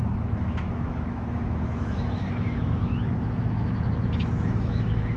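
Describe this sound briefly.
Steady low mechanical drone with a few even tones in it, and scattered short bird chirps and calls over it.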